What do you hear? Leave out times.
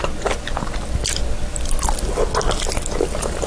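Close-miked chewing and biting of chewy spicy braised ox feet, with many short, irregular wet mouth clicks.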